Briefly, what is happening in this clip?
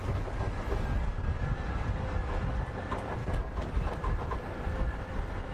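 Wheel loader's diesel engine running as the machine drives over rough dirt.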